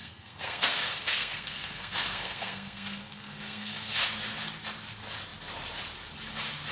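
Plastic bag crinkling and rustling in irregular bursts as a mother cat and her kitten wrestle on it, loudest about half a second in and again near the middle.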